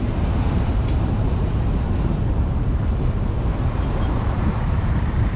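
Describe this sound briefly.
Car driving along a road: steady low road rumble with wind rushing over the microphone.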